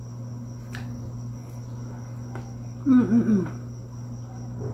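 A faint, steady high-pitched trill of crickets over a low hum. About two and a half seconds in there is a short wavering vocal sound.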